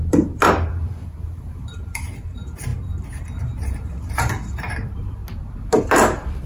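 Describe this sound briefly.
Light bulbs being unscrewed from a ceiling fan's light kit: scattered clicks and small glass clinks.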